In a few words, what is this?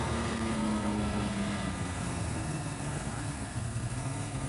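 motorcycle engine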